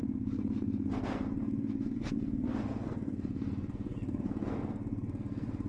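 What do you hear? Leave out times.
Motorcycle engine running steadily while riding over a rough, stony road.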